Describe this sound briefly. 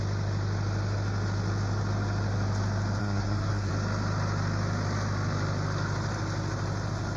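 John Deere tractor's diesel engine running steadily while pulling a corn planter, first heard from the driver's seat.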